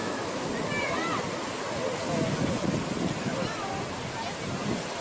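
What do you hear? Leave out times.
Ocean surf breaking and washing in over a rocky reef shore, a steady rushing of water.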